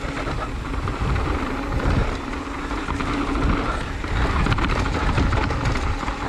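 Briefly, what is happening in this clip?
Mountain bike descending a dirt singletrack: tyres rolling over dirt and rocks with the bike rattling, and wind rumbling on the microphone.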